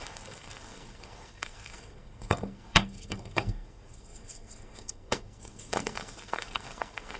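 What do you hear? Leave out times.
Hands crushing and crumbling dyed gym chalk: a soft, crackly crumble of powder broken by irregular sharp crunches and snaps as chunks give way.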